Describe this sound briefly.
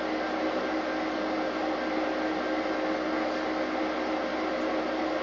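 Steady machinery hum inside an EMD SD60M diesel locomotive, with a constant mid-pitched drone over an even hiss, unchanging throughout.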